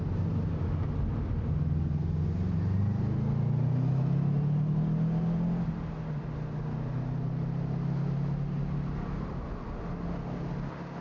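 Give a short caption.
Subaru Impreza WRX 2.5 L turbocharged flat-four engine driven hard, heard from inside the cabin, its revs repeatedly rising and falling, over steady road noise.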